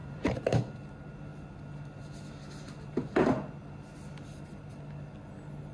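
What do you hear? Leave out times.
A cardboard camera box being opened by hand.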